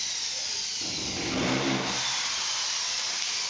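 Corded electric drill running steadily, with a louder, lower burst about a second in.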